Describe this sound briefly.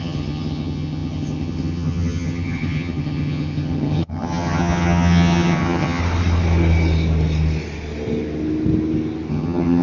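Road traffic: cars driving past on a street.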